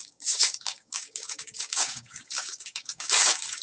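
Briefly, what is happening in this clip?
Silver foil wrapper of a 2013 Bowman Chrome baseball card pack being torn open and crinkled by hand.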